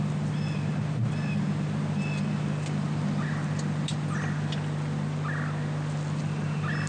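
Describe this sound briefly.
Wild turkey calling.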